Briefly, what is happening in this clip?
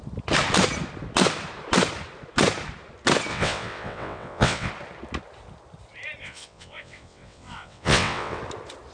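A shotgun fired over and over during a practical shooting stage, the shots coming singly and in quick pairs or triples.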